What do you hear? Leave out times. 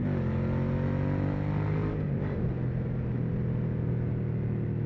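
2009 Hyosung GV650's V-twin engine, breathing through an adapted Ducati Diavel stock muffler, accelerating.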